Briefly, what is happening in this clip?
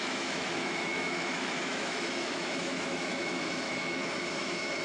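Two Grob 109B motor gliders' piston engines and propellers droning steadily in a low formation pass, the sound slowly fading as they move off.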